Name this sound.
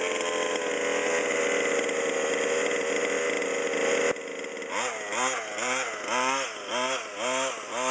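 RC car engine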